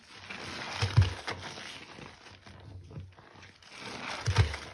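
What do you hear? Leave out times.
A gloved hand mashing and squeezing recycled powder into water in a basin, working it into a wet paste.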